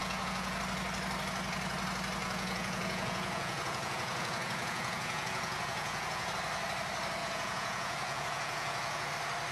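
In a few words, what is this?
motorcycle engine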